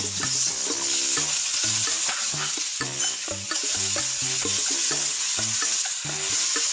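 Chillies and garlic sizzling in hot oil in a nonstick wok, stirred with a spatula that scrapes and taps the pan in many short clicks; about halfway through, fish balls and sliced Vietnamese pork sausage are tipped in and keep sizzling.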